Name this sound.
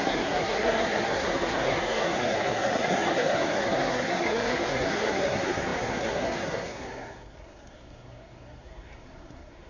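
river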